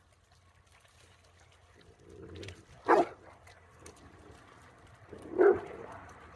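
Puppies barking: two barks, about two and a half seconds apart.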